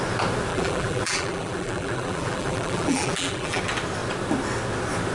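Wooden toy pieces knocking together as a baby handles them: a few short, sharp clacks, the loudest about a second in and a quick cluster a little after the middle, over a steady low background hiss.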